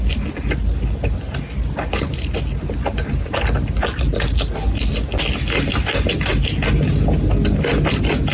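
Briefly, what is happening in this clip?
Close-miked chewing and biting of mutton liver curry and rice, eaten by hand, with many short, wet mouth clicks throughout.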